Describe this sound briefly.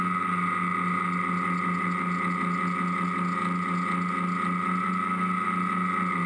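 A tricopter's three electric motors and propellers buzzing with a steady, high whine, heard close up from the camera on the aircraft.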